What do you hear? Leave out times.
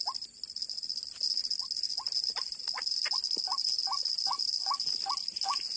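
Repeated white-breasted waterhen call from a lure recording played at a snare line.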